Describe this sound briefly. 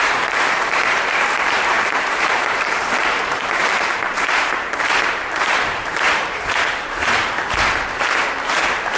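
Concert-hall audience applauding.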